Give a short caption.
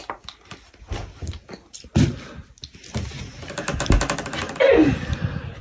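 Plastic drinks bottle being flipped and landing, knocking and clattering on a table and floor: about a dozen separate sharp knocks with handling noise between them.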